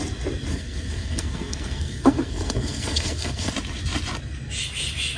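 A knife cutting and tearing meat and membrane away from a raw ram carcass, with soft crackling and tearing and one sharp knock about one and a half seconds in. Near the end a cat starts to meow.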